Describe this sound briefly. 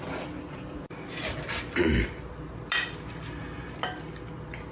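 Plastic spatula scraping crusted fish fillets off a wire air-fryer basket and onto a ceramic plate.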